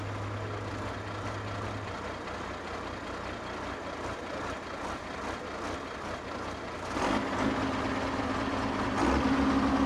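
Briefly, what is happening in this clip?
Diesel engine of a 6x6 Mercedes-Benz trial truck working under load as the truck crawls up a rock step.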